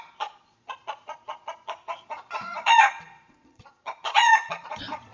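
Recorded chicken sounds: a run of quick, short clucks, then several louder, longer calls.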